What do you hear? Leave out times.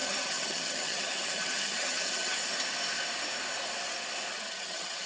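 Embraer E-99's twin Rolls-Royce AE 3007 turbofans running with a steady high whine as the jet taxis.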